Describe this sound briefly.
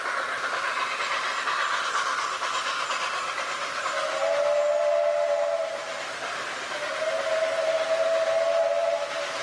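Narrow-gauge Garratt steam locomotive NG/G16 No. 87 working a passenger train, over the steady noise of the train running.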